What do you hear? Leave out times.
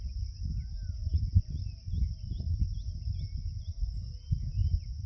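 A steady, high-pitched insect drone.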